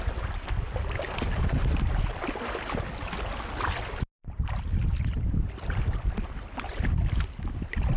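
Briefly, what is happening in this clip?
Wind buffeting the microphone over water lapping and splashing against an inflatable kayak paddled through choppy sea.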